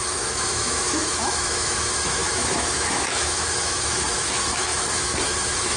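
Steady hiss with a few faint, light taps about halfway through, the strongest near the middle: flour being measured out with a cup into a bowl.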